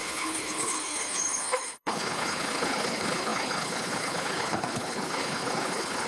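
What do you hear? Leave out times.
Autocar ACX front-loader garbage truck's engine revving up and holding high while its lift arms work overhead.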